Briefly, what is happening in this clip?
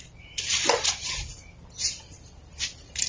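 Irregular rustling and light clinking of a person getting up and walking off through long grass, with tools rattling in a tool belt.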